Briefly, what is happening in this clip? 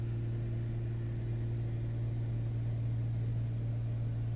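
Cabin drone of a Cessna 402's twin piston engines and propellers in cruise flight: a loud, steady, deep hum that holds an even pitch throughout.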